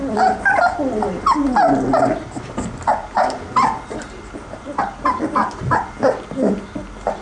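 Very young Basset Artésien Normand puppies whimpering and squeaking in many short, high calls that often slide down in pitch. The calls come thick and fast in the first half and grow sparser later.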